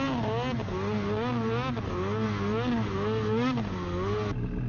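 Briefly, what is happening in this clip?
Mountain snowmobile engine running, its pitch swinging quickly up and down with the throttle over rough snow.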